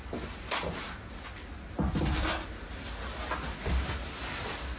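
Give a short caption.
A few sharp knocks and clatters, with faint rustling, as camping gear is unpacked and set down in a small bare room.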